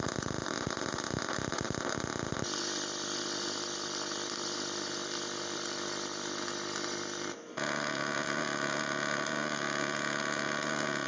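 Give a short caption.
MIG/MAG welding arc, heard in successive short clips of different metal transfer modes.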